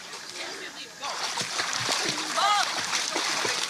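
Pool water splashing and churning as a small child in inflatable arm bands swims and kicks at the surface.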